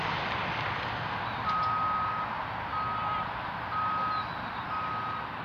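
A vehicle's reversing alarm beeping four times at one steady pitch, about once a second, over a constant outdoor rush of noise.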